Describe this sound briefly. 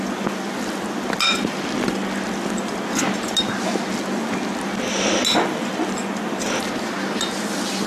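A metal spoon stirring a grated beetroot, peanut and coconut mixture in a glass bowl.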